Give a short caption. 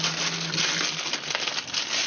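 Clear plastic packaging crinkling and rustling as it is handled and opened.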